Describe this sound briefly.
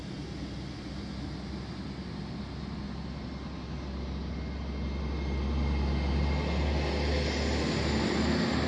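Nine-car GWR Class 800 bi-mode train pulling away under diesel power.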